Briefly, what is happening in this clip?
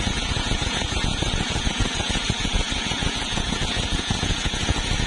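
Homemade disc sander running, with a small piece of wood held and sanded against the spinning disc.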